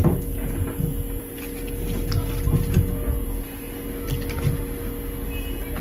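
Chunks of potato, onion and zucchini dropped by hand into a metal pot, landing with a few soft, irregular thuds over a steady low hum.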